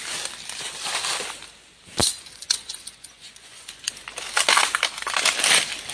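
Footsteps crunching and rustling through dry leaf litter, with one sharp snap a little over two seconds in.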